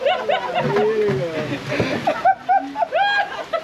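Several men laughing loudly and whooping in short repeated bursts, over the steady hiss of heavy rain.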